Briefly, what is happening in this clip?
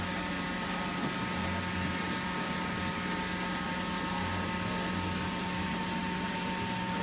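Steady machine hum of bakery kitchen equipment: a low drone with a few steady higher tones over it, unchanging throughout.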